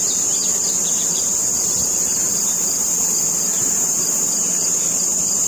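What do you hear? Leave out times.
Honeybees buzzing around an open hive, a colony stirred up by smoke, over a steady high-pitched insect trill.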